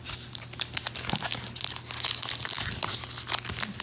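Crinkling of a 2019 Topps Allen & Ginter trading card pack wrapper as it is handled and torn open at its crimped seam, in quick, irregular crackles.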